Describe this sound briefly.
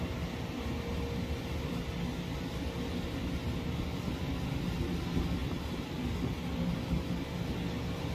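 Distant jet airliner's engines giving a steady low rumble as it rolls out down the runway just after landing.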